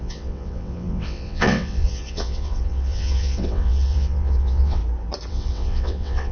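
Uncooked long-grain rice poured and pushed by hand from a steel dish into a pot of boiling water, the grains hissing and pattering into the water. A single metal clink of dish on pot comes a little under two seconds in.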